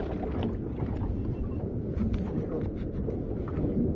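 Wind buffeting the microphone and water washing against the hull of a small boat, with light scattered clicks as fishing line and a jig are handled.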